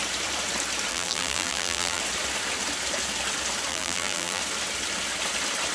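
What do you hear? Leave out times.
Mountain stream rushing over rock ledges in small cascades into a clear pool, a steady rush of water.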